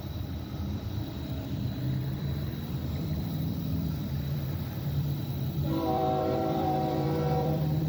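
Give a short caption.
Diesel freight train approaching with a steady low rumble.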